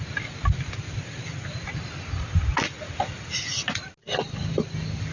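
A few light knocks and clicks of bamboo pieces being handled and fitted together, the sharpest about two and a half seconds in.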